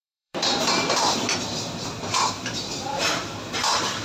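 Metal ladle clanking and scraping against a wok: several sharp knocks close together at first, then two more spaced out.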